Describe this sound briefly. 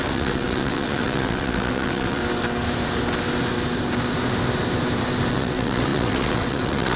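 Electric RC plane's NTM 4248 650kv brushless motor swinging an 11x8 propeller, heard from a camera on the airframe.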